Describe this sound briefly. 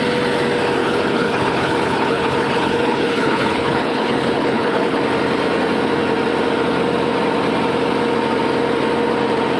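New Holland 5620 tractor's common-rail diesel engine running steadily, heard close up from the driver's seat.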